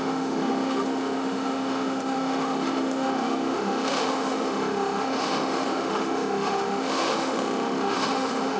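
Drill press motor running with a steady hum while a twist bit drills a screw hole into a block of hardwood, with several short bursts of cutting noise as the bit bites into the wood.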